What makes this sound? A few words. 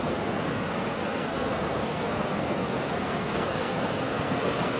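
ocean surf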